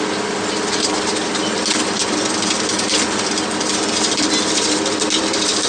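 Scissors cutting plastic window privacy film, giving a few faint, irregular snips and crinkles of the film over a low steady hum.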